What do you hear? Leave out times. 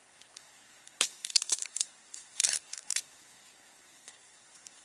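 Small wood fire crackling in a portable folding fire pit.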